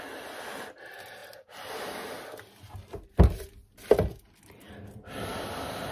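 A person blowing hard by mouth on freshly poured acrylic paint to push it across a coaster tile. Several long breathy blows, with two short, louder low thumps in the middle.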